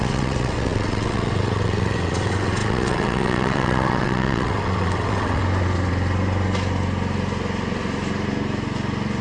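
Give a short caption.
Petrol walk-behind lawn mower engine running steadily under load while cutting grass.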